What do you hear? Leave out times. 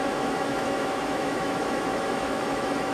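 Steady hum and hiss of powered-up machine-shop equipment idling, with several steady whining tones over an even rushing noise and no change throughout.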